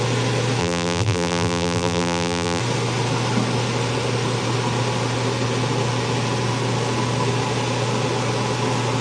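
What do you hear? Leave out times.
Steady low mechanical hum with an even hiss that does not change.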